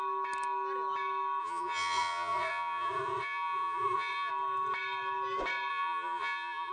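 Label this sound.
bell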